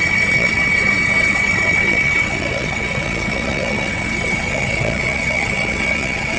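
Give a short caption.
Helicopter in flight heard from inside the cabin: a steady engine and rotor drone with a high whine on top.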